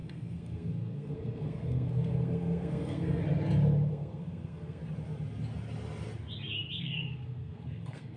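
Steady low rumble, louder about three seconds in, with two short high chirps, one near the start and one about six seconds in.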